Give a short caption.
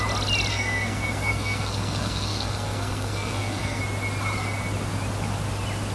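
Grey francolin (Indian grey partridge) calling: repeated series of short, high chirping notes in several bouts.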